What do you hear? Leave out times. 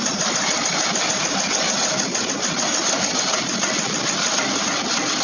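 Excavator-mounted hydraulic breaker hammering limestone in a fast, steady train of blows, over the excavator's engine running.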